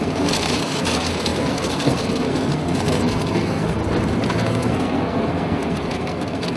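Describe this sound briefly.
Steady rush of wind with a light pattering of rain and debris, recorded close to a tornado.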